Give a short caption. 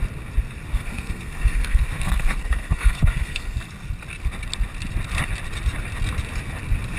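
Mountain bike descending a dirt singletrack at speed, heard from a GoPro on the rider: a steady rumble of wind on the microphone and tyres on dirt, with constant rattles and knocks from the bike over bumps.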